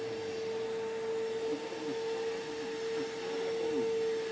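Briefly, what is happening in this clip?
Bissell Powerforce bagless 6579 upright vacuum cleaner running with a steady whine as it is pushed over a rug and mat.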